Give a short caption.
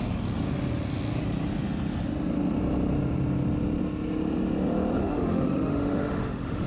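Dirt bike engine running while being ridden along a trail, its note rising and falling with the throttle, with wind and road noise over it.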